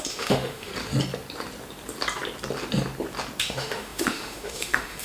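Wet chewing and mouth-smacking sounds of people eating fufu and ogbono soup, with scattered light clicks and clinks from dishes and cutlery.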